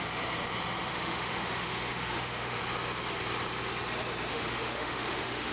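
Engine of a military cargo truck running with a steady low drone as it drives slowly past close by.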